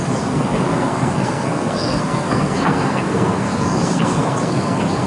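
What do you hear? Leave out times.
Summer outdoor ambience: small songbirds chirping throughout, with domestic chickens clucking.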